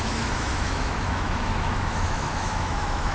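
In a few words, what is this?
traffic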